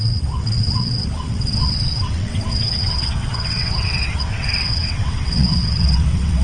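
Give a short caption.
Insects chirping in steady rhythms.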